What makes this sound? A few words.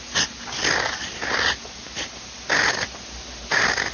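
fountain pen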